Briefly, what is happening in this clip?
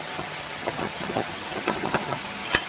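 Irregular sharp metallic taps and clinks of a hand tool working against a driveshaft clamped in a steel bench vise.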